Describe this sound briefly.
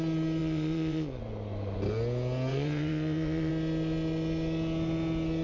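Scooter's TPR 86cc big-bore engine under throttle on a road test, fitted with 9.25 g variator roller weights.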